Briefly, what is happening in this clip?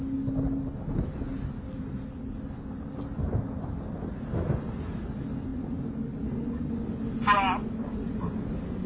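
Low rumbling drone with a steady low hum, an ambient sound-design bed of the kind used in horror trailers.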